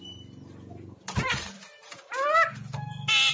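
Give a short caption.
Javan myna calling: a series of loud, rising whistled calls with harsh, scratchy noise bursts between them.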